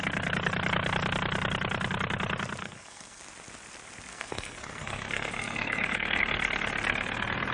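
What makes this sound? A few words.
aircraft engine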